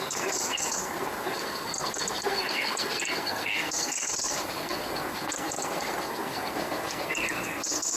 Chem. des Ronferons, Merville-Franceville-Plage, France - Gooses and ducks
Gooses and ducks, Zoom H6
Normandie, France métropolitaine, France, 17 January 2022